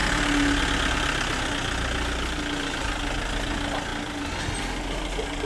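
Mahindra pickup truck's engine running at low speed as the truck is driven slowly in, a steady, even engine sound with a constant hum.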